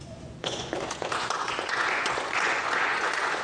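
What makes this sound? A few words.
audience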